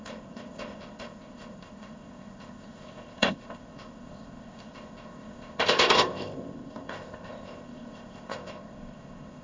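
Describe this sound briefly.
Steel parts being handled and fitted against a truck rack's metal mesh: light metal clinks and knocks.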